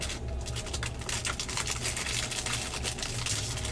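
Foil wrapper of a 2016 Bowman Draft jumbo pack crinkling in a dense run of small crackles as hands handle it and tear it open.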